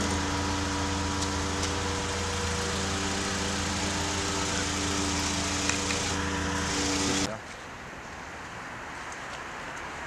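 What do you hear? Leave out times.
Car engine idling steadily, with a few sharp knocks.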